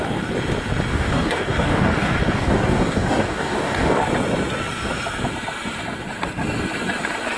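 Wind buffeting the action camera's microphone while a mountain bike rolls along a dirt singletrack, with a few sharp clicks and rattles from the bike and trail. The noise is loudest about one and a half to two and a half seconds in and eases off toward the end.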